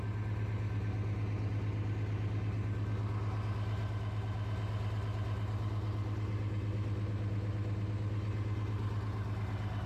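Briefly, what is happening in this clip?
International Harvester 856 tractor's six-cylinder engine running.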